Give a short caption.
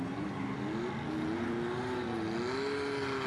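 A car engine revving and accelerating.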